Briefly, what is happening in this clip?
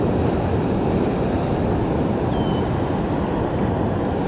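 Steady wind noise buffeting the microphone over the rush of fast river current below a dam spillway.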